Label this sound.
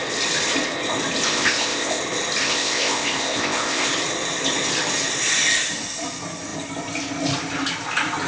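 wind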